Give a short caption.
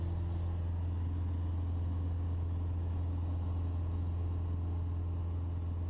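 Steady drone of a single-engine light plane's engine and propeller heard inside the cabin in cruise.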